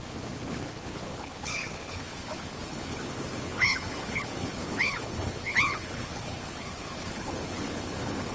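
Four short honking bird calls, like a goose or duck, about one and a half, three and a half, four and a half and five and a half seconds in, over a steady hiss from the old VHS tape.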